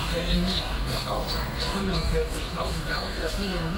cologne, stadtgarten, biergarten - koeln, stadtgarten, biergarten, public viewing
stadtgarten biergarten, nachmittags - public viewing zur em 2008
projekt klang raum garten - soundmap stadtgarten
rsetaurantbetrieb, biergarten